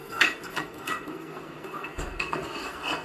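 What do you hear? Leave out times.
Metal kitchen utensils and pots clinking and knocking irregularly, about a dozen sharp clinks.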